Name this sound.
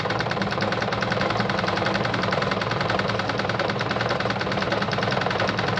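sewing machine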